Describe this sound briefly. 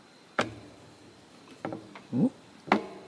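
Hands working the threads on a wooden inkle loom.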